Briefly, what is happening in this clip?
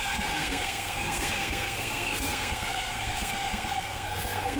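Seibu 001 series Laview limited express train passing close at speed.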